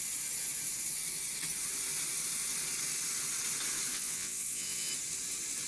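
LEGO loom mechanism running: its small electric motors and plastic gears and rollers whirr steadily with a high hiss, with a short click about one and a half seconds in.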